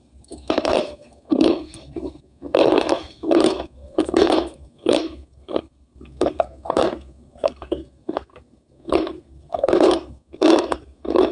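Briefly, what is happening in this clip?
A person biting and chewing a thin white sheet with her mouth close to the microphone.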